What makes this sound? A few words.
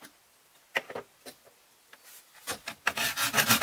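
bamboo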